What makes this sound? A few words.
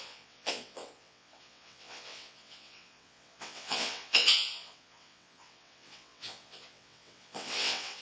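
dog and box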